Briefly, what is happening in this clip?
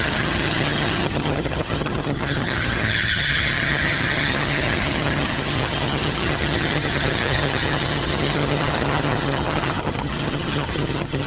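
Sodikart SR4 rental kart's Honda GX390 single-cylinder four-stroke engine running hard, heard from onboard, with the tyres squealing through corners in several stretches.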